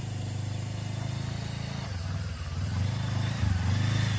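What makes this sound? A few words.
motorcycle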